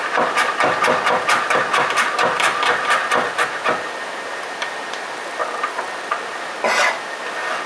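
A chef's knife slicing a garlic clove on a wooden cutting board. For about four seconds the blade taps the board in quick, even strokes, about five a second. Then come a few scattered light knocks and one brief scraping noise near the end.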